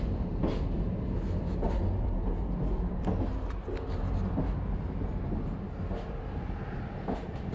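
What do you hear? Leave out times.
A moving passenger train heard from a coach window: a steady rumble of wheels rolling on the rails, with irregular clicks from the wheels over the track.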